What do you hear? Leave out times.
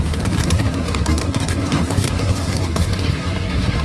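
Ryko Soft Gloss Max automatic car wash working over the car, heard from inside the cabin: a steady rush of water spray and the soft brushes scrubbing against the body and glass.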